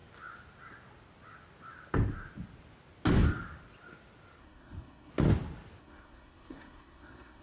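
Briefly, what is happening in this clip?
Crows cawing, with a series of sharp thunks as the pickup truck's doors are shut.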